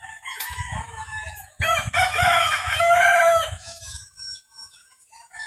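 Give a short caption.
A rooster crowing.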